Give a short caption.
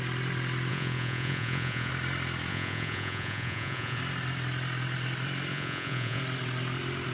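BMW S1000RR's inline-four engine idling steadily, holding an even note throughout.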